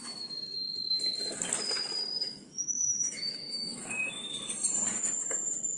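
Canary singing a run of high, drawn-out notes, each held up to about a second and stepping between different pitches, over the splashing and wing-fluttering of a canary bathing in a plastic bird bath.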